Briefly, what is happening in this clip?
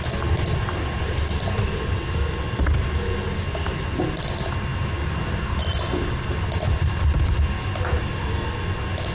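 Computer mouse clicking at irregular intervals, several of the clicks coming as quick double-clicks, faint.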